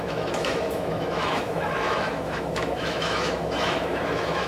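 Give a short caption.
Metal shovels and wooden paddles scraping against a giant steel cooking vessel as a large heap of sliced onions is turned and tossed.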